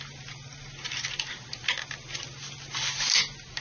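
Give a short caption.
Small plastic clicks and light handling rustle as the spring release's wire leads are pushed into the circuit breaker's secondary terminal block.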